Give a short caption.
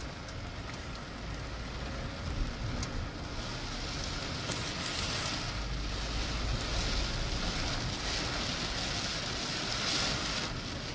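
Steady low rumble of a car driving on a wet road, heard from inside the cabin, with the hiss of rain and tyre spray.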